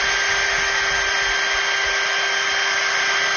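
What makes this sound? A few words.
drill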